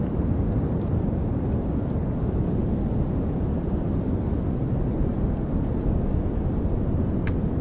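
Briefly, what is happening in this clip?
Steady low rush of wind on the microphone and fast water running through river rapids.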